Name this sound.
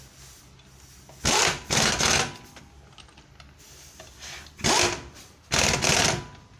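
impact wrench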